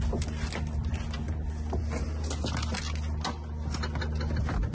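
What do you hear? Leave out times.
Small dinghy being tipped over on a boat's deck: scattered knocks and scrapes of its hull against the deck.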